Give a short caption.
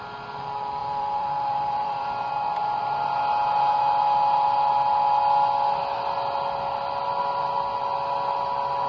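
Vibratory stress relief exciter, an electric vibrator motor clamped to a steel workpiece, starting up and running.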